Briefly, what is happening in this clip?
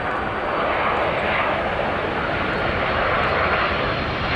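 Airbus A330-300's Pratt & Whitney turbofans running loud and close as the airliner lands, with a heavy rumble throughout.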